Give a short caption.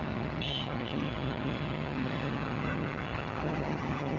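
City road traffic heard from a moving vehicle.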